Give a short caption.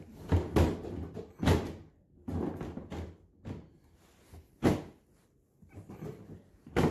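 Ryobi LINK hard-plastic tool boxes knocking, clicking and thunking as they are handled.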